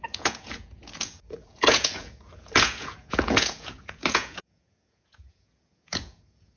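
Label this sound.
slime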